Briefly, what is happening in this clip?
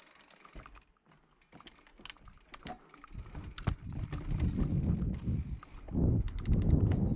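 Mountain bike rolling slowly down a dirt trail, its parts clicking and rattling.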